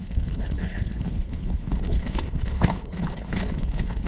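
Mountain bike rolling fast over a dirt singletrack: a steady rumble of tyres and wind on the mounted camera's microphone, with frequent clicks and rattles from gravel and the bike.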